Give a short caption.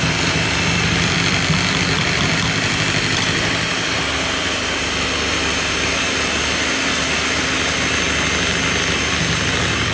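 Electric hand mixer running steadily, its beaters churning thick mashed sweet potato into pie batter, with a few ticks from a spatula working the bowl.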